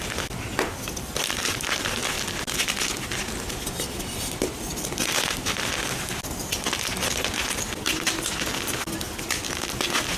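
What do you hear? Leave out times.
Blocks of dyed gym chalk crushed and crumbled in the hands, giving irregular crunching and crackling as the powdery chalk breaks apart.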